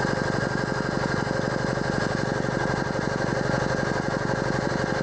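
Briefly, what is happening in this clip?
1970s-era belt-driven two-stage air compressor running steadily, its pump beating with a fast, even pulse. It is near the top of its pressure range, shortly before it cuts off.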